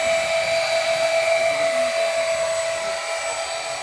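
Radio-controlled model V-22 Osprey's electric motors and twin rotors running: a steady high-pitched whine with overtones, growing a little fainter about three seconds in as the model flies away.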